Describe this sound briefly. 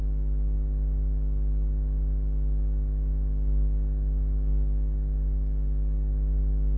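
Steady electrical mains hum: a low drone with a buzzy stack of higher hum tones, unchanging throughout.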